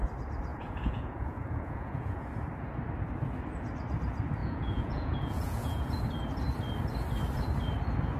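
Outdoor rumble of wind on the microphone, with small birds calling short high notes a few times a second, busier from about four seconds in.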